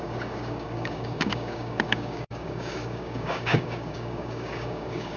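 Low steady hum with a few faint clicks and taps of small objects being handled on a workbench.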